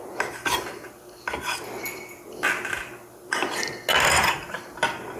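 Kitchen knife chopping through a soft rope of dough and striking a marble board: a series of separate taps and clacks, with one louder clack about three and a half seconds in.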